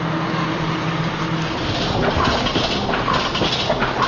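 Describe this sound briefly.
Egg-packing machinery running.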